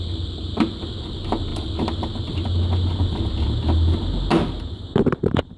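Small clicks and knocks of a screwdriver and hands working on a TV's main board and metal chassis, over a steady faint hum. A single knock comes about four and a half seconds in, then a quick run of four or five sharp clicks, the loudest sounds, just before the end.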